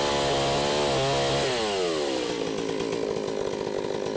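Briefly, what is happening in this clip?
G388 two-stroke chainsaw with a long bar cutting through a log at full throttle, its engine note wavering as the chain bites into the wood.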